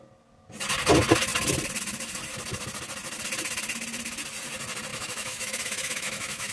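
Stain-removing scrubbing sponge rubbed back and forth over a stained, perforated metal pan, a steady scratchy scrubbing that starts about half a second in.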